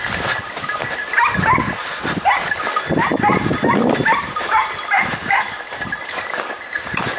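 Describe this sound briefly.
Hunting hounds yelping in quick, overlapping cries while running a hare.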